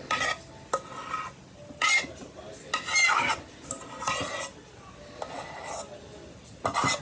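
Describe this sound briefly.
A toy doll fork stirring and scraping a glue-and-lotion slime mixture in a small stainless steel pot.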